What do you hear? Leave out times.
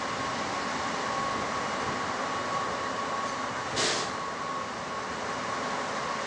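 Interior of a moving metro train running through a tunnel.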